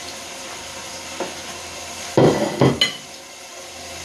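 A ceramic plate with a slotted spatula on it set down on a stone countertop: a few sharp clattering knocks about halfway through. Underneath, a faint steady sizzle of pork chops frying in butter under a glass lid.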